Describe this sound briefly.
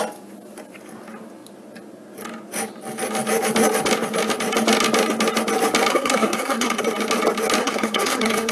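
Tactix miniature hacksaw cutting through an aluminium floor threshold, steady back-and-forth strokes of metal on metal.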